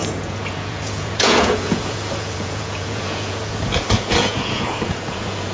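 Kitchen utensils and containers being handled: one loud clatter about a second in and a few lighter knocks around three and a half seconds in, over a steady low hum.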